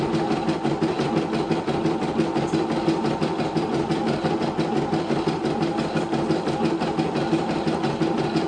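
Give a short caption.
CNY E900 computerized embroidery machine stitching a design at full speed: a steady, rapid needle chatter with no breaks. It is running normally on its test run.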